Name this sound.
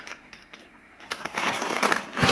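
paper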